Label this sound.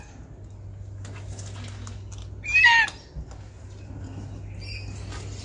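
cockatoo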